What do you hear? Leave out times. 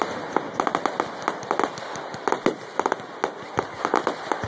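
Aerial fireworks display.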